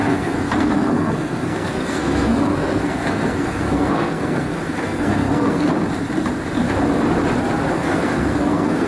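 Workshop machinery running with a steady low hum, with a few faint light knocks as hollow plastic lotas are handled.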